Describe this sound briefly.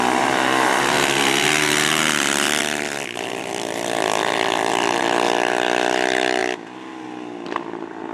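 Race engines on a dirt track.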